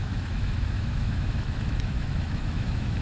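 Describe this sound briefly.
Steady wind buffeting the camera microphone, a low, uneven rumble.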